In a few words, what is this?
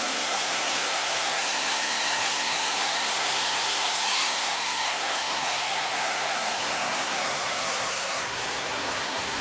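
SUV engine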